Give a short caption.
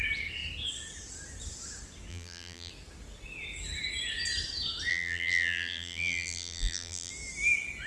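Many birds calling at once: a continuous chorus of short chirps and whistles, with one bird repeating a short downward-slurred note again and again.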